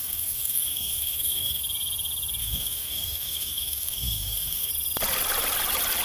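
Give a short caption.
Insects trilling in steady, high, pulsing choruses.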